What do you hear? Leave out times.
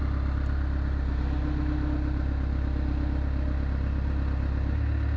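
Diesel engine of a long-reach Sumitomo excavator on a pontoon barge running steadily.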